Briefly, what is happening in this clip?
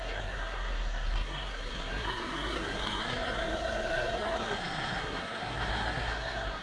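Go-kart motor running at racing speed, heard from on board, its pitch dipping and rising over and over as the kart slows for corners and speeds up again, over a heavy low rumble.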